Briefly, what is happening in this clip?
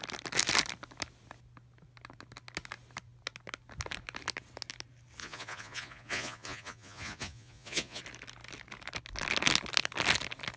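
Crinkly plastic packaging of squishy toys being handled and crumpled, in irregular bursts of rustling.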